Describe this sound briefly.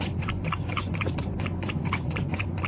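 Tabby cat suckling milk from a plastic baby bottle.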